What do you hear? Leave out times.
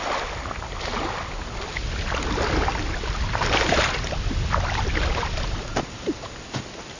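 Water sloshing and splashing as a person wades through a shallow pond and back out, with a few sharp knocks along the way.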